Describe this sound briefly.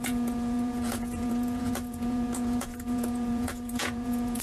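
Irregular sharp clicks and snaps of a wooden paint stick being cut into small pieces with a utility knife and snips, over a steady electrical hum.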